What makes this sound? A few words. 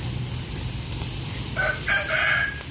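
rooster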